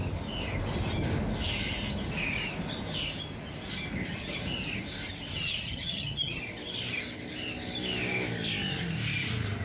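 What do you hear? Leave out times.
Small caged birds, sunbirds among them, chirping busily.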